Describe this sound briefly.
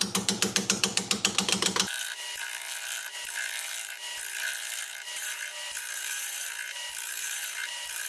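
Wood lathe spinning an out-of-round live oak bowl blank at about 430 RPM while a 5/8 inch bowl gouge makes an interrupted cut. The gouge strikes the blank's high spots in fast, evenly spaced knocks, in three stretches with the lathe humming alone between them.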